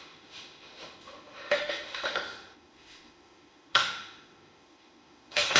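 A plate knocking and clattering against a stone kitchen countertop as a small monkey carries it up and sets it down. There are a few quick clatters about one and a half seconds in, a single sharp knock a little past the middle, and the loudest clatter near the end, ringing briefly.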